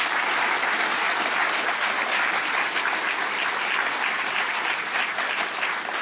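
Audience applauding, a dense, even clatter of many hands clapping.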